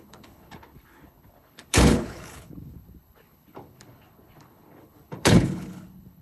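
The steel doors of a 1963 Chevrolet C10 panel truck are slammed shut twice, about three and a half seconds apart, each slam ringing briefly. Lighter clicks of the latch and handle come before each slam.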